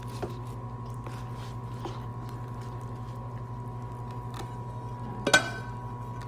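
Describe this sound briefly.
Spatula cutting and lifting a piece of baked pasta casserole in a metal baking pan.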